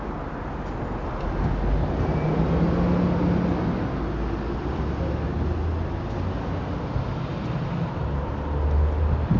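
Steady outdoor background noise with a low vehicle hum, a little louder about one and a half to three and a half seconds in, and some wind on the microphone.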